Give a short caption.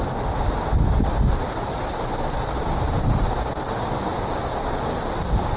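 Heavy rain pouring down steadily, an even high hiss.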